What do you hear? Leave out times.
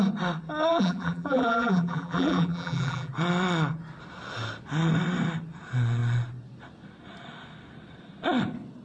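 A man gasping for breath.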